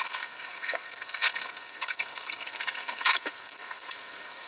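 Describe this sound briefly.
Small plastic and metal parts of a wall plug clicking and clinking against a wooden tabletop and a small screwdriver as the plug is assembled.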